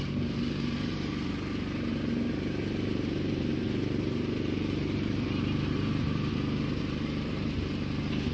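Small petrol engine driving a sugarcane juicer's ribbed steel rollers, running at a steady speed.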